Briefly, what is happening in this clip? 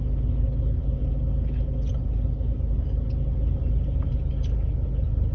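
Idling car engine heard from inside the cabin: a steady low rumble with a faint hum over it, and a few faint high ticks now and then.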